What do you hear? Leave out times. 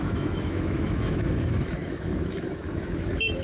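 Road traffic going by.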